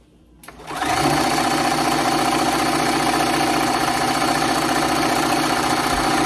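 Bernina electric sewing machine stitching a seam through cotton fabric. It starts up about half a second in, runs at a steady speed, then slows down near the end.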